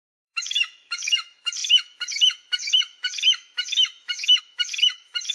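Bald eagle calling: a series of about eleven short, high, chattering calls, about two a second, starting about half a second in.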